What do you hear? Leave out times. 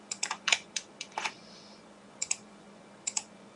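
Computer mouse clicking.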